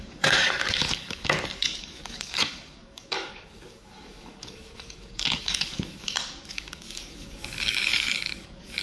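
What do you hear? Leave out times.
Hard plastic toy train parts being handled and fitted together by gloved hands: irregular clicks, knocks and scrapes of plastic.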